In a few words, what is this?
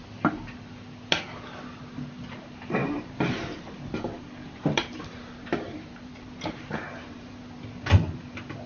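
spoon stirring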